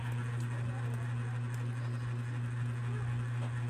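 A steady low hum under quiet eating sounds as noodles are eaten, with a few light clicks of a spoon on the plate.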